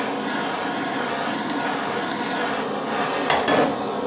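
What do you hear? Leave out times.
Handheld butane culinary torch hissing steadily as its flame sears the surface of a sous vide chicken breast, over the running hum of a sous vide immersion circulator.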